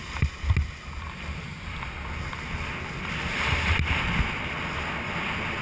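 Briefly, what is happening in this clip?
Snowboard sliding and scraping over rough spring snow, a steady rushing noise broken by sharp clacks and knocks as the board chatters over bumps.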